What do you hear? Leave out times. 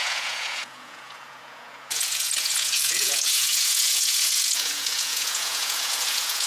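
Oil sizzling in a frying pan as chicken nuggets fry, in several stretches that start and stop abruptly.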